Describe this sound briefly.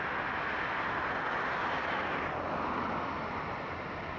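Cessna 208B Grand Caravan's single turboprop engine and propeller on landing approach: a steady rushing drone that grows louder as the plane nears.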